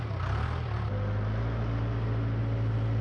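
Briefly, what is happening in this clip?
Case backhoe's diesel engine running steadily while plowing snow, the sound changing abruptly at each cut between shots.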